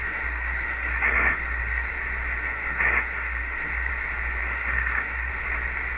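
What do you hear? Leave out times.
Icom 761 shortwave receiver hissing through its speaker on 40-metre single sideband with no one transmitting: a steady rush of band static with a low hum underneath, broken by three short crackles.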